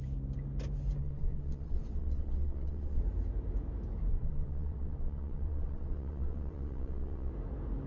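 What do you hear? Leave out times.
Road and engine noise heard inside a moving car's cabin: a steady low rumble, with a faint wavering higher tone that comes and goes.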